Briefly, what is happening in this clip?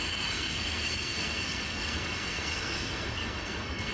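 Freight cars of a BNSF mixed freight train rolling past on a curve: a steady low rumble with thin, high-pitched wheel squeal as the wheels grind against the curved rail.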